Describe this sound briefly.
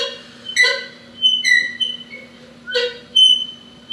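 Solo drum kit played in free improvisation: about a dozen sparse, irregular light strikes, each leaving short, high, bell-like metallic ringing tones, some with a lower ringing tone beneath.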